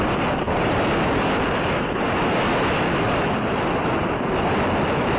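Wind blowing hard across an outdoor microphone: a loud, steady rushing noise that drops off briefly near the end.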